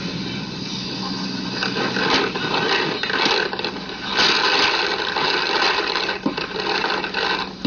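Scuffing, rubbing and sharp knocks from a paintball player's gear as they move and crouch among inflatable bunkers. The knocks are scattered through the second half, with the loudest burst about halfway through, over a steady low hum.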